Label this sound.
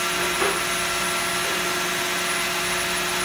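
machinery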